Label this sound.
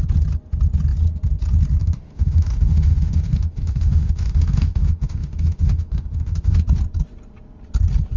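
keyboard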